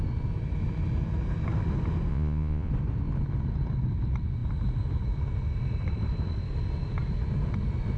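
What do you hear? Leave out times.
Triumph Street Triple's three-cylinder engine running at speed, its note rising and falling, under heavy wind rush on the camera microphone.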